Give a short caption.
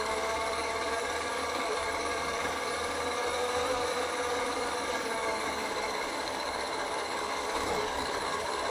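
Brushless 4350kv electric motor and gear drivetrain of an FTX Carnage 2.0 RC truck whining steadily, close up as heard from the truck itself, with several steady tones whose pitch shifts only slightly.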